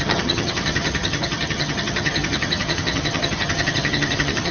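Tarot beam-type model Stirling engine running at speed: a fast, even mechanical ticking as the flywheel spins.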